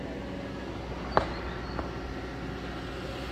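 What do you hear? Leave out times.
An engine running steadily with a low hum, with a few sharp clicks over it.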